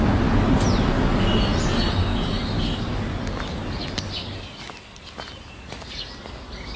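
Steady outdoor street noise, a low rumble and hiss, fading down about four seconds in. A few bird chirps near the end.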